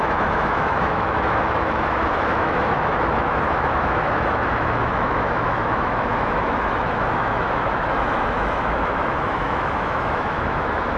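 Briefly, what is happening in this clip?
City street traffic noise: a steady wash of engines and tyres on the road.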